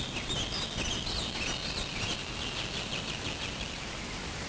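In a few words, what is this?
bird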